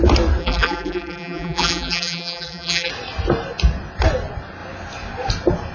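Trading cards and hard plastic card holders being handled on a wooden table: scattered sharp clicks and taps, the loudest a little after four seconds in.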